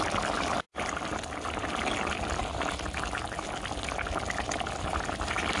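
Vegetable kurma bubbling in a steel pan as it comes to the boil, a steady crackle of small bubbles. The sound drops out completely for a moment about a second in.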